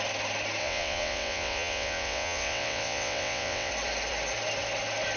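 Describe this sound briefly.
Cordless impact wrench running continuously under power, a steady mechanical rattle with no break.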